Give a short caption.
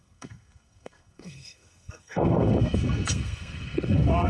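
Golf iron striking down into a shallow creek to splash the ball out.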